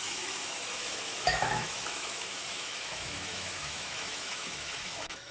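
Oil and tomato masala sizzling in a frying pan as boiled urad daal is poured in and stirred with a wooden spoon, with a short thump about one and a half seconds in. The sizzle thins out near the end once the lentils are mixed in.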